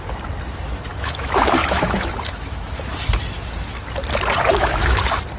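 Canoe paddle strokes pushing through water thick with giant lily pads: two strokes about three seconds apart, each a wash of splashing noise, over a steady low rumble of wind on the microphone.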